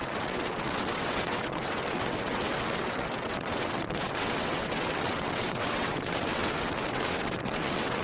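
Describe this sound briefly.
Motorcycle riding at road speed: a loud, steady rush of wind over the microphone, with engine and road noise blended underneath.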